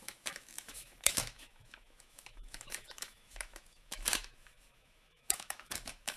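Trading card pack wrapper being torn open and crinkled by hand, with a sharp snap about a second in and louder crinkling near the end.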